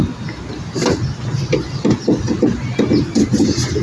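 Phillips screwdriver tightening small plastic screws, giving a series of faint, irregular clicks that come closer together in the second half.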